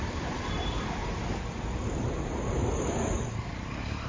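Road traffic crawling through knee-deep flood water: vehicle engines running with the wash of tyres through standing water, and a brief hiss about halfway through.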